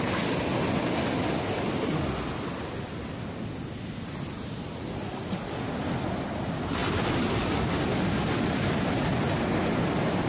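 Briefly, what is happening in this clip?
Ocean surf washing up on the shore, the rush of water swelling and easing in three long surges.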